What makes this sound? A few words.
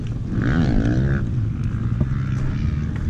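dirt bike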